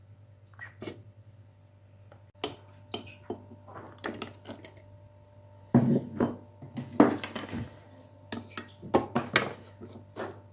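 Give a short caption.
Ginger and garlic grated by hand on a flat stainless steel grater.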